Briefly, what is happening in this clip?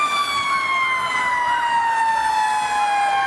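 Fire engine siren wailing in long slow sweeps.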